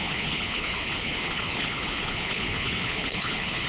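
Steady background hiss with no speech, and one short metallic click about three seconds in as a small socket wrench is worked on the carburetor's float-bowl nut.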